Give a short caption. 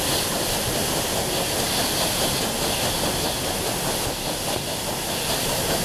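Steam-hauled train on the move, double-headed by Bulleid West Country Pacific 34092 "Wells" and a USA S160 2-8-0: a steady, loud running noise of the train throughout.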